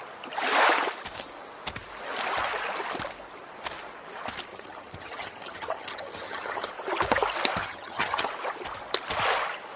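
Sea water washing against the rocks at the mouth of a sea cave, coming in swells about a second in, a few seconds in and near the end, with scattered clicks and knocks between them.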